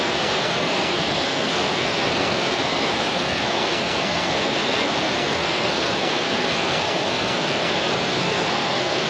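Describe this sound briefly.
Dark SHEITAN liquid-methane rocket engine firing on a test stand: the loud, steady rush of its exhaust plume, holding level throughout with no change in pitch.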